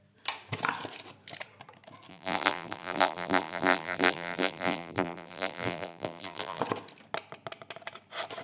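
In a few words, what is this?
knife cutting cardboard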